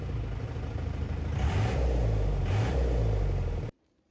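Mahindra Major jeep's four-cylinder diesel engine running, its fuel injection pump freshly serviced, revved up twice in the middle. The sound cuts off abruptly near the end.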